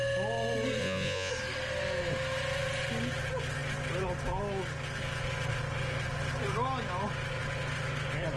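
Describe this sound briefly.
A steady low mechanical hum, with people talking in the background.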